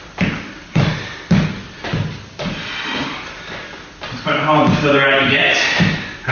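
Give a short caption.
Short stretches of a man's voice, not picked up as words, with scattered thuds and knocks of bodies and feet on foam exercise mats.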